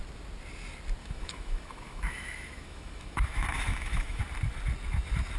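Handling noise on the camera's microphone: rustles, clicks and low bumps, busier from about halfway through as the camera is moved.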